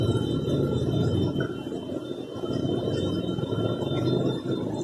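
Steady bubbling and gurgling of water in a small aquarium tank, with a faint steady high whine underneath.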